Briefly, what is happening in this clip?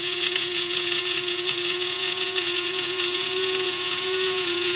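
Electric blade coffee grinder running, its blades smashing up coffee beans.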